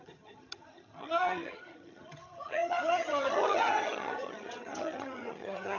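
Several voices shouting and calling out over one another on a football pitch, with a short burst about a second in and a louder, longer burst of overlapping shouts from about two and a half seconds in.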